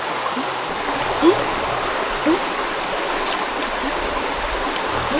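Steady rushing of a forest stream, with a short, low rising call repeating about once a second over it.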